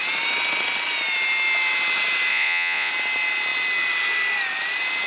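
Electric drill spinning up and running steadily, its twist bit cutting into the head of a stripped hex bolt to deepen the cone for a screw extractor. The motor's whine dips briefly in pitch about four and a half seconds in.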